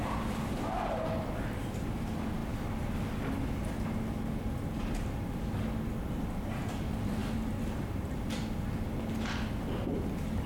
Cantoblanco Universidad, Madrid, España - Reading room
I chose a table in the middle of the room and sit down. I put the microphone at the
middle of the table. There are not many people. At the next desk someone takes out a
notebook from his backpack and puts it on the table. The dragging
of a chair far can be heard from where I am. Sound of steps in the stairs that heads to the second
floor. Someone sneezes. It is heard the typing on the laptops. More steps. Murmurs.
Moving things on the tables. The zip of a backpack while it's opened. Beeps of returning a
book.
Recorded with a Zoom H4n.